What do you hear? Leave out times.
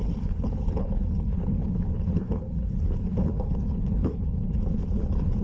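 Steady low rumble of wind and rough-ground vibration on a bicycle-mounted camera while riding a cyclocross bike over dirt and gravel, with a few scattered knocks and rattles from bumps.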